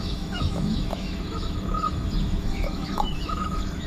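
Birds chirping, with many short calls over a steady low hum.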